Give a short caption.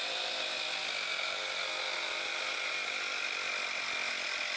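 Cycplus Dwndpump A14 cordless electric bike pump running continuously as it inflates a 25 mm road tyre toward 90 PSI, a very loud motor-and-compressor buzz.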